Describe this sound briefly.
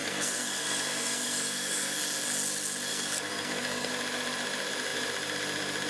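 Belt grinder running steadily, with the hiss of steel being ground against the abrasive belt that comes and goes as the small handle fittings are pressed on and lifted off.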